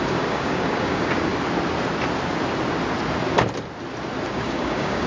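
A car door being handled, with one sharp thump of the door a little past halfway, over steady outdoor background noise.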